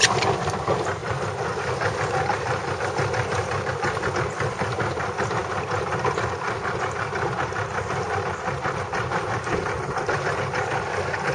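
Small boat's motor running steadily, with an even, fast pulse.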